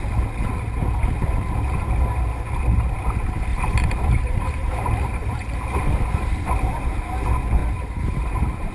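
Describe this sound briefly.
Water rushing along the hull of a Melges 24 sailboat under way, with wind buffeting the microphone as a constant gusty low rumble.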